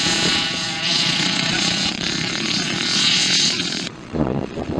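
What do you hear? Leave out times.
Youth motocross bike engines racing: a high-pitched engine note that rises and falls as the rider works the throttle.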